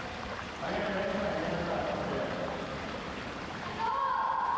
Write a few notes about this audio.
Stream and bike trail pass through this tunnel.